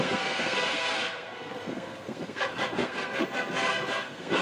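Nathan K5HLL five-chime air horn on a Norfolk Southern SD70ACe locomotive. It holds a long chord that cuts off about a second in, then after a pause plays a rapid string of short toots and ends with another blast.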